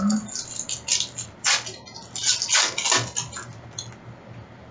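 Trading cards being handled and flipped through: a run of crisp rustles and snaps, two of them louder, over about three and a half seconds, then quiet.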